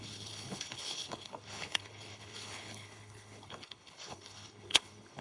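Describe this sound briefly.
Steady low hum of a bass boat's motor under a faint hiss, broken by a few sharp clicks.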